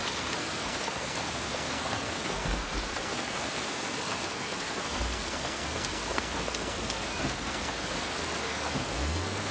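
Heavy rain pouring steadily, with a few short low rumbles under it.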